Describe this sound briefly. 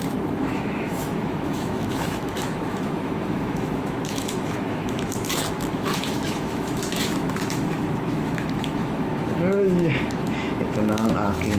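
Plastic wrapping crinkling as it is picked at and peeled off a phone's retail box, in scattered soft crackles over a steady background hum.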